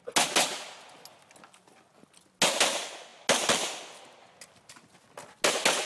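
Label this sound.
pistol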